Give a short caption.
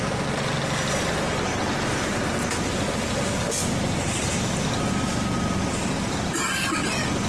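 Steady engine and road noise of a moving single-deck bus heard from inside the passenger cabin.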